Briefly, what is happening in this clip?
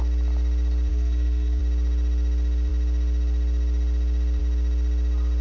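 Steady low electrical hum, the mains hum in the recording, with a few fainter steady tones above it and no change throughout.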